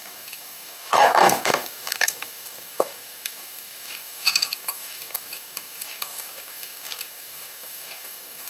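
A ceramic cup knocking and clinking against a glass mixing bowl as flour is tipped in. A loud clatter of knocks comes about half a second in, then two single knocks, then lighter clinks with a brief glassy ring near the middle.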